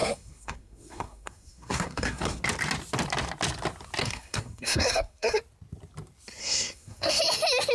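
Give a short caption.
Clicks and knocks of small plastic toy figures being handled and moved on a plastic playset.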